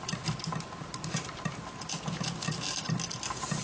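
Small metal strap hardware (buckle and D-ring) clinking and jingling as a leather camera hand strap is threaded and pulled tight, with a quick cluster of clinks in the last second and a half.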